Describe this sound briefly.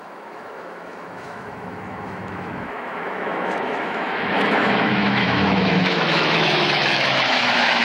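Formation of four piston-engined WWII fighters flying past, their engines and propellers droning loudly.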